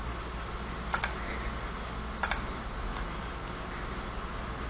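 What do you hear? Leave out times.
Three faint computer mouse clicks over near-silent room tone.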